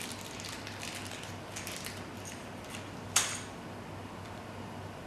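Small plastic parts and a plastic parts bag being handled by hand: faint rustling and light ticks, with one sharp click about three and a half seconds in. A faint steady hum runs underneath.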